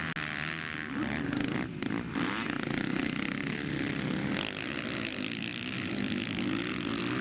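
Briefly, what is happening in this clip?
Motocross bike engines running hard, their pitch repeatedly rising and falling as they rev.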